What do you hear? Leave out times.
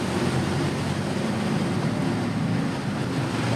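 Steady rumble and hiss of a moving vehicle heard from inside its covered rear compartment: engine and road noise with some wind.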